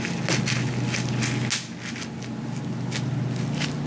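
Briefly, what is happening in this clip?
Bubble wrap crinkling and crackling under a cat's paws: irregular sharp crackles and clicks.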